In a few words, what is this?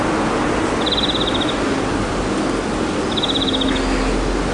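animal call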